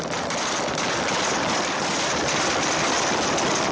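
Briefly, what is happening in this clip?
Wire shopping cart rolling over asphalt.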